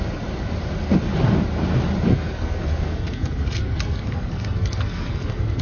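Steady road and engine noise heard inside a moving car, with freezing rain and ice pellets ticking against the windshield in scattered sharp clicks.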